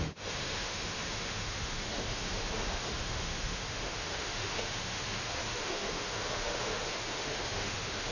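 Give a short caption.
Steady, even hiss of water noise, with a few faint knocks and swells.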